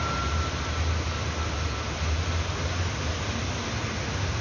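Steady rush of floodwater running down a city street, with the low rumble of traffic driving through it. The rain has stopped, but the flood runs on.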